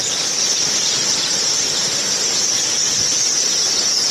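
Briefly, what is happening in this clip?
A large flock of small birds calling all at once, a dense, steady high-pitched twittering chatter.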